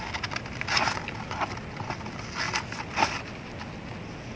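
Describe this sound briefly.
Hamsters scrabbling about in wood-shaving bedding: faint, scattered rustles and light clicks of paws and claws, coming in small flurries with short gaps between them.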